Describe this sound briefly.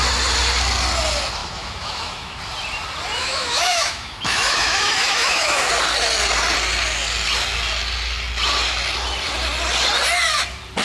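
Associated B5M, a 1/10-scale electric two-wheel-drive RC buggy, running laps on a dirt track: its motor whine rises and falls with the throttle over tyre and dirt noise, swelling several times as it passes close by.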